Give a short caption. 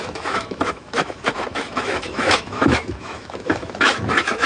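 Dry sediment of a trench wall being scraped and picked at by hand: irregular short scratches and crumbling.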